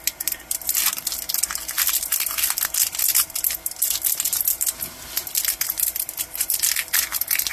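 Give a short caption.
Thin clear plastic packaging crinkling and tearing as it is worked open to free a spring bar tool and spring bars.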